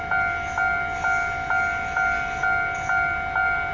On the railroad crossing, The train runs through, Traffic sound
Zoom H6 +Rode NT4
Changhua County, Taiwan, 15 February 2017